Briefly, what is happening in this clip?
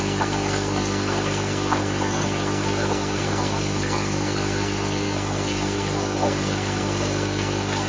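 Reef aquarium's running water trickling and splashing steadily over the even hum of its pumps.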